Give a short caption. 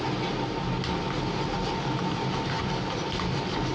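Small wire whisk beating a thin yogurt and gram-flour batter in a plastic tub: faint, irregular clicks of the wires against the tub over a steady background hum.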